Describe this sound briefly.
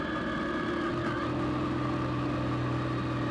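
Engine of a Triumph Sprint ST1050, a 1050 cc three-cylinder, running steadily while the motorcycle rides along, with wind rush. The engine note shifts slowly.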